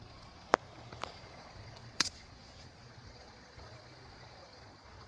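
Small waves lapping and washing against shoreline rocks as a steady, low wash. Three sharp clicks cut through it in the first half, the first the loudest.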